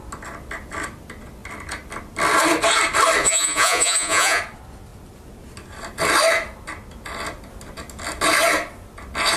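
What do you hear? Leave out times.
Hand file scraping along the edge of a small forged steel piece held against a wooden board.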